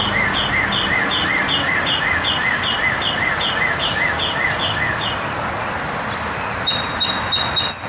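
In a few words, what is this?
bird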